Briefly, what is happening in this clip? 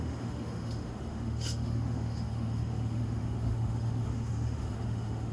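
Yamaha 115 outboard motor running steadily under way, a low drone mixed with wind and water rushing past the hull.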